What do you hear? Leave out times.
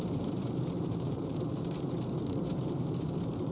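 Steady road and tyre noise heard inside a Renault Zoe electric car driving on a wet road in the rain.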